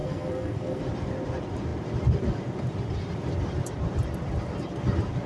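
Engine and road noise inside the cabin of a 2011 Acura TL with a 3.5-litre V6, cruising at highway speed: a steady low rumble with uneven low pulses and a faint steady hum.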